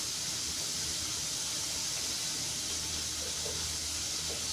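Roux of flour and oil cooking slowly in a stainless steel pot, a steady hiss, while a wooden spatula stirs it, with one short knock against the pot just after the start and a few faint taps later.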